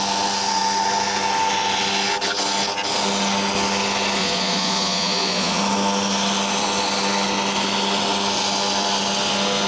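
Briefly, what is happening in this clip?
CNC router spindle running a 1/8-inch end mill at 6000 rpm, cutting plywood: a steady whine over the hiss of the cut.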